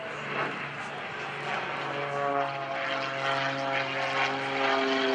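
MXS aerobatic monoplane's piston engine and propeller droning steadily during a steep dive, the pitch drifting slightly lower.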